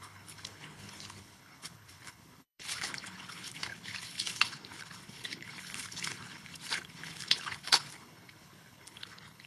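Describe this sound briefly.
Hands handling food with scattered small clicks and rustles.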